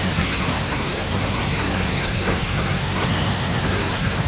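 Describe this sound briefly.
Steady, high-pitched insect drone over a soft background hiss.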